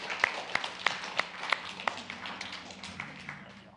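Congregation applauding, with one person's clapping standing out at about three claps a second; the applause dies away toward the end.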